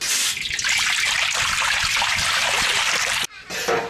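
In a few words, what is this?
liquid pouring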